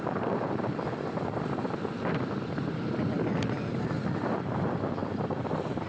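Wind buffeting the microphone of a moving open vehicle, over a steady rush of engine and road noise.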